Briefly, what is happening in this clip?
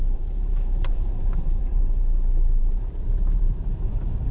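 Off-road 4x4 engine running under load with a steady low rumble as the vehicle drives through deep water and mud, with a few sharp knocks and clunks from the vehicle along the way.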